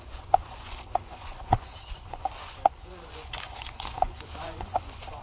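Footsteps of someone walking along a grassy dirt bush track, a soft step or crunch roughly every half second to second, over faint voices.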